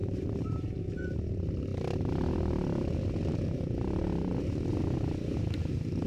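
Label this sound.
motorcycle engine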